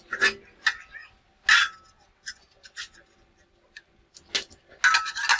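Metal clicks and knocks as a homemade clamp and square steel tubes are handled and set on the bench: one sharp knock about one and a half seconds in, then a quick run of clicks near the end.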